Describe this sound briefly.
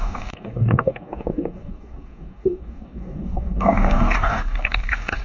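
Muffled water sloshing and bubbling heard through a submerged action camera's housing, with scattered sharp clicks and knocks.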